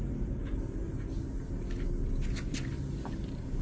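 A cat eating fish soup from a metal bowl: soft wet lapping and chewing with a few small clicks, several of them close together about two and a half seconds in, over a steady low hum.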